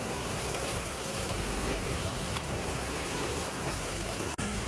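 Torrential rain pouring steadily onto a paved street and pavement, an even, unbroken hiss. About four and a half seconds in it drops out for an instant and then carries on.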